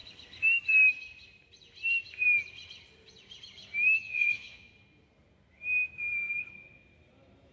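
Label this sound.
kite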